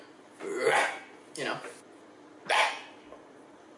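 A man's loud, abrupt burp, short and harsh, 'like a scream'.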